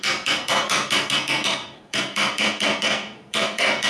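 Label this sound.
hammer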